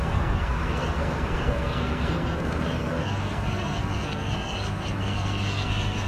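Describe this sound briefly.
A large flock of small birds calling in flight, a dense chatter of short high chirps, over a steady low hum.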